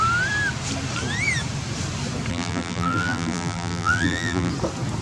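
Long-tailed macaque coo calls: four short, whistle-like calls, each rising in pitch and some arching back down, over a steady low background hum of outdoor noise.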